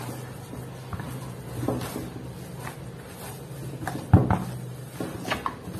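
Hand kneading and squeezing crumbly sour-cassava-starch dough in a plastic bowl: soft, irregular squishing and patting, with a few sharper knocks, the loudest about four seconds in and another near the end.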